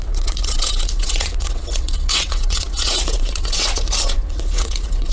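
A foil trading-card pack wrapper being torn open and crinkled, a run of crackling rips and rustles from about half a second in until near the end.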